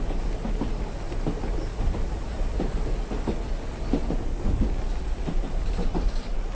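Wind buffeting the microphone: a low, gusty rumble that rises and falls unevenly, with scattered small knocks.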